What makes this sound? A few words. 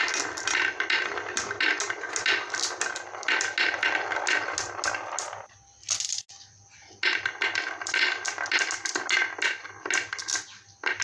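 marbles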